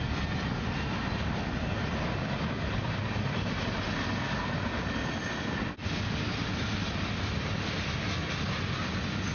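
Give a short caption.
Freight cars of a mixed freight train rolling past close by: the continuous heavy noise of steel wheels running on the rails.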